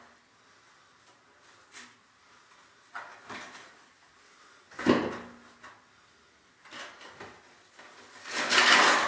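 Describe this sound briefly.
Irregular knocks and scrapes of something being handled and dragged on a concrete floor.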